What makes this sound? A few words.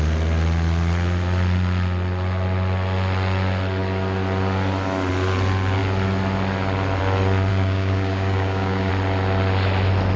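paramotor engine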